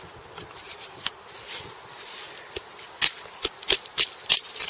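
Batoning: sharp wooden knocks as a knife is driven down through a short upright piece of wood resting on a rock, to split it. A few faint taps come first, then a run of about six hard knocks, roughly three a second, in the last two seconds.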